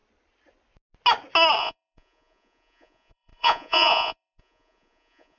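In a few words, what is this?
gecko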